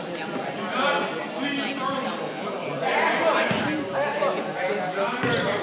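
Indistinct talking from spectators and players in a gymnasium, heard as a steady background of voices with no clear words.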